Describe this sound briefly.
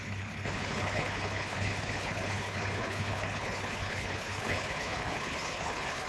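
Diesel engines of a JCB 3DX backhoe loader and a Mahindra tractor running at close range.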